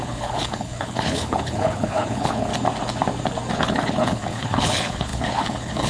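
Flour-and-water paste bubbling and popping in a pot as it boils, a dense run of small pops with a few louder ones; the paste for kimchi seasoning is cooking through. A low steady hum sits underneath.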